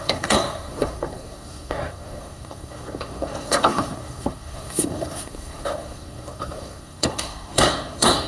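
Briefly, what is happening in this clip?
Hammer driving a steel punch against the spring-retaining tab on a snowmobile bogie wheel arm held in a vise.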